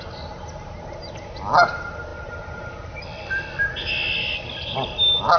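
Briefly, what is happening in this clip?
Canada geese honking.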